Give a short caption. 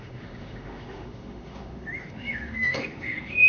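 Birdsong: two short bursts of chirping.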